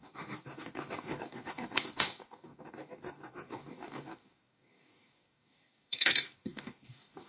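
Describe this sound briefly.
A knife cutting through a baked pizza and scraping along the metal baking tray in rough, scratchy strokes.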